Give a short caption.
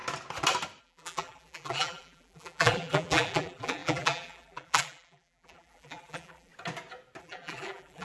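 Sheet-metal safe deposit box drawers being pulled and worked out of their forced compartments: irregular metal scrapes, rattles and clanks with short pauses between.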